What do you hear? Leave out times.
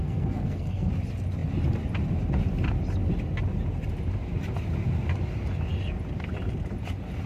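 Car cabin road noise: a low, steady rumble from the engine and tyres, with many small irregular knocks and rattles as the car drives over a rough road surface.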